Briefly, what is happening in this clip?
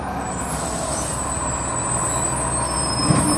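Iveco garbage truck's diesel engine running and revving up and down as it moves between stops, growing louder as it draws near.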